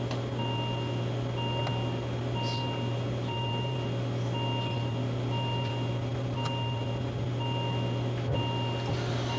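Simulated patient monitor alarm beeping steadily, one short beep about every second, over a steady low hum.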